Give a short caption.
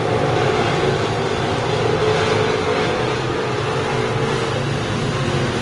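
A field of crate-engine dirt late model race cars running laps on a dirt oval, their V8 engines a steady, continuous drone whose pitch wavers as the cars rise and fall in speed.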